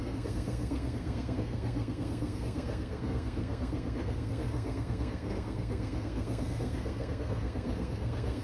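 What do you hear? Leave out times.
Steam locomotive No. 3025 running along the track, heard close up from its front running board: a loud, steady rumble and rattle of wheels and running gear on the rails.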